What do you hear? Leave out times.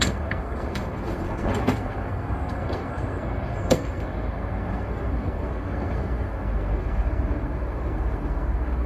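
Scattered metallic clicks and taps of chuck keys turning the jaw screws of a four-jaw lathe chuck, as opposing jaws are backed off and snugged to centre the work, over a steady low hum.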